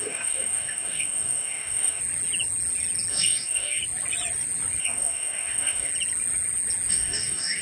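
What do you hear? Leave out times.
Small birds chirping and calling over and over, short notes scattered throughout, over a steady high-pitched hiss.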